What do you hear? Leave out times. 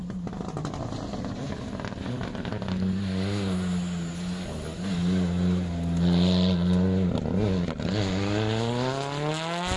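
Ford Fiesta rally car's engine running at high revs as it passes close.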